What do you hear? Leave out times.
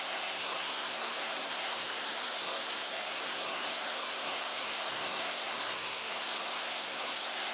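Waterfall pouring down a rock face into a pool: a loud, steady rush of falling water that holds the same level throughout.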